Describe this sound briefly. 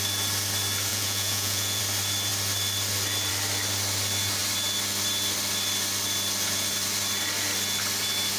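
Automated clamping and screwing assembly machine running: a steady electric hum with a hiss on top and a few light clicks.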